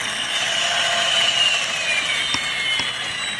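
Small electric motor of a Matchbox Elite Rescue Strike Hawk toy helicopter whirring as it spins the rotors. Its whine slowly falls in pitch as they wind down, with a few light clicks near the end.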